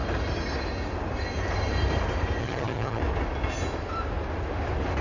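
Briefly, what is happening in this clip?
Freight train's cars rolling past close by: a steady rumble of steel wheels on rail, with clacking and a thin high wheel squeal that comes and goes.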